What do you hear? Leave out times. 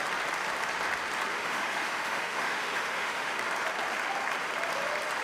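Audience applauding steadily.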